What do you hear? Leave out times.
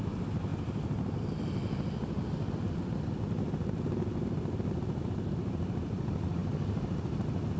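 Motorcycle engines idling in a stopped pack of sport bikes: a steady, loud low rumble.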